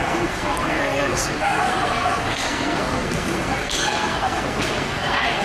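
A dog barks a few short times over a steady background murmur of many people talking in a large hall.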